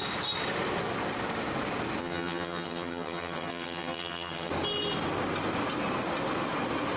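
A stuffed paratha sizzling in oil on a large flat iron tawa, heard over steady road traffic. A few short high beeps come near the start and again about three and a half seconds in.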